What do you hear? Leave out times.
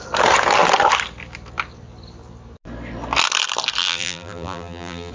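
A car tyre rolling over and crushing brittle objects on asphalt.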